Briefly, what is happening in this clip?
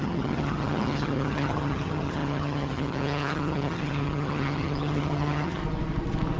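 An engine running steadily at a constant pitch, a low drone.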